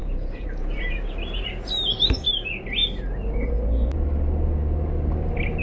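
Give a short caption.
Wild birds chirping.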